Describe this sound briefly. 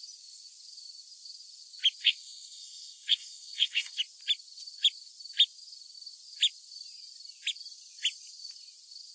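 Small songbirds giving short, sharp chip calls in loose clusters, about two dozen in all, each note dropping quickly in pitch. Under them runs a steady, high hiss.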